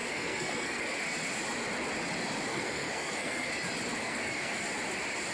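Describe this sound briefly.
Freight train cars rolling past close by: a steady, loud rush and rattle of steel wheels on the rails, with a steady high whine over it.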